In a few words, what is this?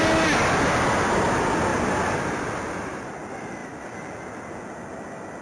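RC plane motor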